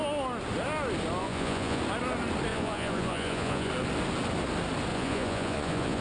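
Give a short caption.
Steady wind rushing over the microphone of a wrist-mounted camera during a tandem parachute descent under an open canopy.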